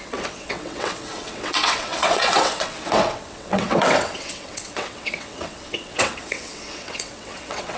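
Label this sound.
pizza cutter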